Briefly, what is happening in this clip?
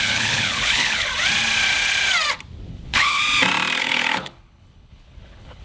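Ridgid Gen5X 18V cordless impact driver driving a screw into plywood in two runs.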